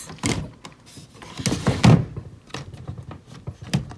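A cabinet drawer is pushed shut and a cabinet door is handled: a sliding rub builds to a heavy thud about two seconds in, with lighter knocks and clicks around it.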